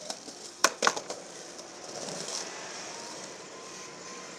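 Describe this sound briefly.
Skateboard knocking on a granite ledge: several light clacks.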